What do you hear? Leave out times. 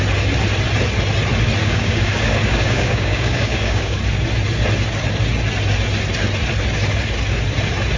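Steady low hum with an even hiss over it, unchanging throughout, with no distinct clicks or knocks.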